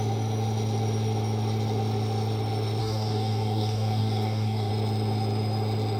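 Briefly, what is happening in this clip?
Simulated turboprop engine sound of a Socata TBM700N's PT6A engine: a steady low drone under a high turbine whine that slides slowly and evenly down in pitch throughout. The engine is losing power after a low-oil-pressure failure.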